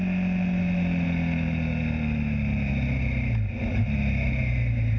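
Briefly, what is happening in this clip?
Suzuki SV V-twin motorcycle engine under way, its pitch rising and falling again and again as the throttle opens and closes through the bends.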